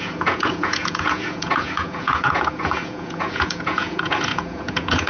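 Hard plastic parts of a Transformers-style figure clicking and rattling in the hands as the dinosaur head is worked onto its clips. It is a scatter of small irregular clicks, a few louder ones among them.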